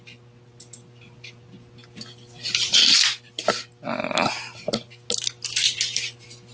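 Steady low electrical hum on an open microphone, with scattered clicks and short rustling, breath-like noises; the loudest comes about three seconds in.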